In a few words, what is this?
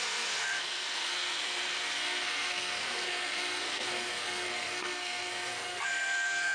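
power tool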